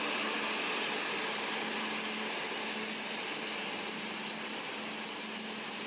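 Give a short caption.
Hunter Railcar diesel train running slowly into a platform.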